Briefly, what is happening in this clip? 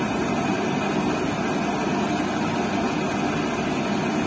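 Zanussi front-loading washing machine running mid-wash, a steady even mechanical noise with no knocks or changes.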